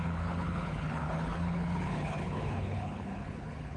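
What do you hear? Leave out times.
Farm tractors' diesel engines running as a procession of tractors drives past one after another, a blue Ford among them. The engine notes shift up and down in pitch as each tractor slows and pulls on.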